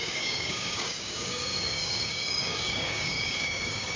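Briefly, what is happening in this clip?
Container freight train running past, its wagons clattering steadily over the rails with high-pitched wheel squeals coming and going.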